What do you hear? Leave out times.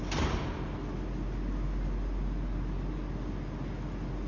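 Steady hum and low rumble of a Rusich articulated metro train standing at an underground platform with its doors open, mixed with the station's background drone.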